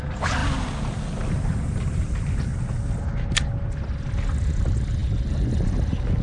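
Wind buffeting the camera microphone: a steady low rumble with hiss over it, and a single sharp click about three seconds in.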